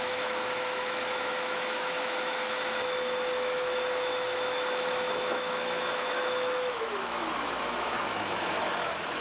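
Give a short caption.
A small belt sander and a shop vac with a cyclone dust separator running together while a maple glide bait's head and tail are beveled against the sanding belt.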